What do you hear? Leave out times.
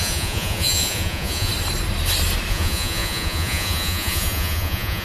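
Double-stack intermodal freight train rolling past: a steady low rumble of the well cars on the rails.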